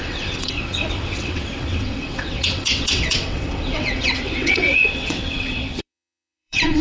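Young chicken giving short, high chirps that fall in pitch, and a few squawks, while it is held in the hands. A few light clicks sound around the middle, and the sound cuts out briefly near the end.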